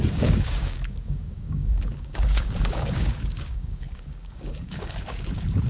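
A hooked bass splashing and thrashing at the water's surface beside a kayak in a few bursts, over a steady rumble of wind on the microphone.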